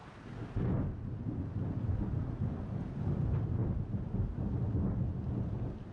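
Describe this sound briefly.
Thunder.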